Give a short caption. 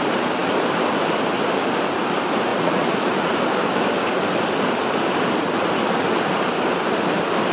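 Rushing water.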